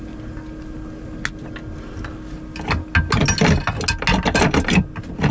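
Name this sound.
autopilot drive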